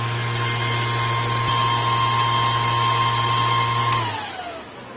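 1000 W FM broadcast transmitter running at 500 W on the bench: a steady hum with its cooling fan whirring and a high whine. About four seconds in, the hum cuts off and the whine falls in pitch as the fan winds down with the transmitter powered off.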